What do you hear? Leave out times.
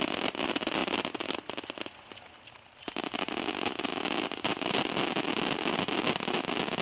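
Grand-finale fireworks barrage: shells bursting and crackling in rapid, dense volleys, in two long runs with a short lull between.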